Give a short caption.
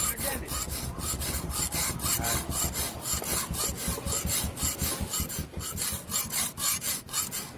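Flat steel hand file rasping back and forth across a hand-forged steel knife blade held on a wooden block, in quick, steady, repeated strokes: filing to shape the blade.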